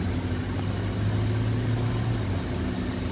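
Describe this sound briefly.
Car engine idling, heard from inside the car: a steady hum.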